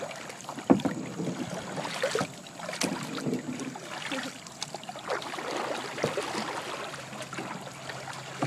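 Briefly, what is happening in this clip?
Kayak paddle strokes in calm river water: the blade dips, pulls and splashes.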